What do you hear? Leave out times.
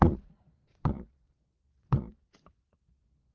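Small hatchet chopping into a thin stick of wood laid across a log.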